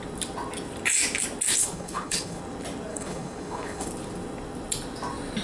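Boiled crab shell being cracked and picked apart by hand, a scatter of sharp cracks and wet squishing sounds, the loudest about one and one and a half seconds in.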